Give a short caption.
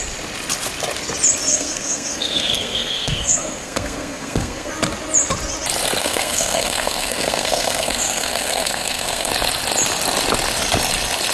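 Soft rustling and small taps of soil being handled while cabbage seedlings are planted, with short bird chirps now and then.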